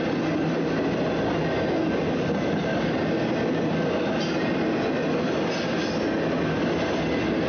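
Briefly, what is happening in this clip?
Double-stack container well cars rolling past on a curve: steady loud steel-wheel rumble with clacks over the rail joints and short, high wheel squeals here and there.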